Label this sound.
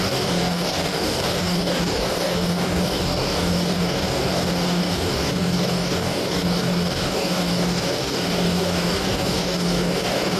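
boat engine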